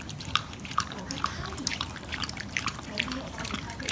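A dog lapping and chewing soupy wet food from a stainless steel bowl: faint, irregular wet smacking clicks, several a second.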